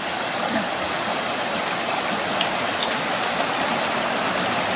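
Creek rapids rushing steadily over rocks, the stream running high after a night of storm rain.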